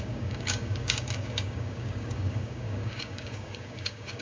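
Small, sharp clicks and light handling noise from fingers working the parts of a Floyd Rose FRX guitar bridge, a dozen or so irregular ticks, over a steady low hum.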